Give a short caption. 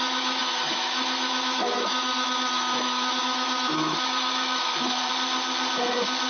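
CNC router spindle running with a steady high-pitched whine while a small engraving bit mills copper traces on a circuit board.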